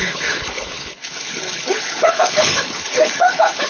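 Stream water trickling in a rocky pool, with short bursts of men's voices about two and three seconds in.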